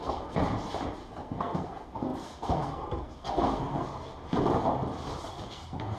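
Boxing sparring: feet stepping and shuffling on a concrete floor in an irregular rhythm, mixed with the thuds of gloved punches.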